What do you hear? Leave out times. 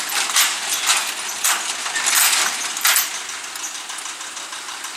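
Road traffic crossing the railway tracks at a level crossing, mostly motorcycles with their engines running.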